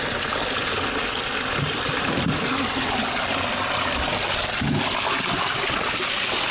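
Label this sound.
water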